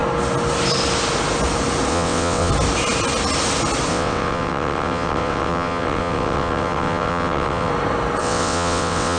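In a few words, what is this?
machinery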